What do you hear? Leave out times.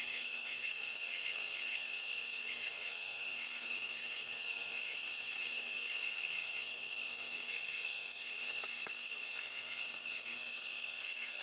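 Night chorus of insects: several steady, high-pitched trills layered together.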